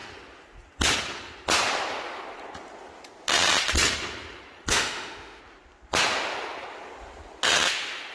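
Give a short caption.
A pair of World Class Fireworks 'Beyond The Glory' five-shot roman candles firing.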